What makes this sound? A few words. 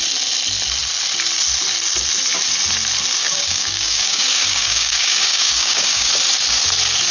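frying food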